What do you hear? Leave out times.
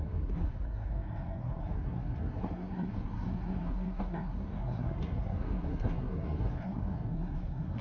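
Electric tram running, heard from inside the car: a steady low rumble of the wheels on the rails.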